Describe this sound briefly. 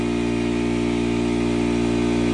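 Air compressor motor running steadily: a constant low hum that grows slightly louder.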